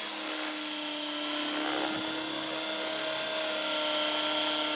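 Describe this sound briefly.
Align T-Rex 550 electric RC helicopter hovering and manoeuvring low: a steady, high-pitched whine from its motor and spinning rotors, wobbling in pitch briefly a few times.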